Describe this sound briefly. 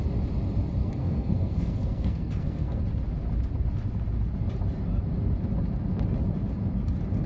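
Jet airliner cabin noise during the landing rollout: a steady, loud rumble of the engines and of the wheels running on the runway, with the spoilers raised after touchdown.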